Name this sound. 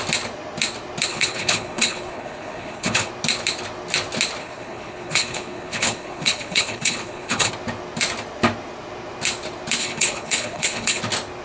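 typewriter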